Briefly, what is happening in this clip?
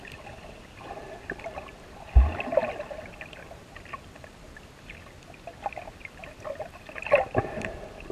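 Water sloshing and gurgling around a GoPro in its waterproof housing while snorkeling, muffled.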